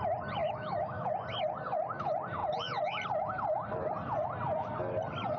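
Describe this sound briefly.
A siren in a rapid yelp.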